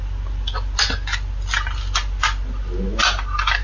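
A handful of sharp plastic clicks and taps from handling a drone's remote controller and its fold-out phone mount, the loudest a little after three seconds in.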